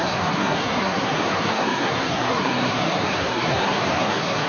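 Boeing B-17's four Wright R-1820 Cyclone radial engines being run up to higher power to pull the bomber out of mud, heard as a steady, even noise with no distinct beat through an old VHS camcorder microphone.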